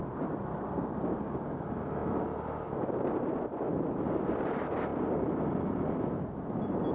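Wind rushing over the microphone at riding speed, over the steady running of a TVS Star City Plus's 110cc single-cylinder four-stroke engine.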